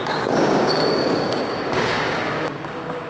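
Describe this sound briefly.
Table tennis rally: the ball clicking off the bats and the table in a string of sharp, irregular taps.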